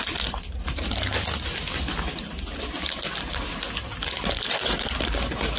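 Snack wrapper being crinkled and torn open by hand, an irregular run of crackles that thickens near the end.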